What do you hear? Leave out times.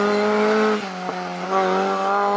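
Ford Escort Mk1 RS2000's 1998 cc four-cylinder engine at full racing throttle. Its pitch climbs and drops sharply at each upshift, several times over.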